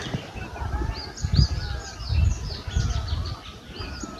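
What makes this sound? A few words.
birds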